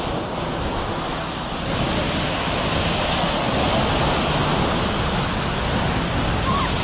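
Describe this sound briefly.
Sea surf washing steadily onto the beach, with wind buffeting the microphone in a low, uneven rumble.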